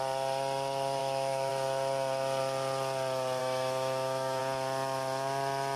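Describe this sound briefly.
Stihl 070 two-stroke chainsaw ripping lengthwise through a hardwood log in a freehand milling cut.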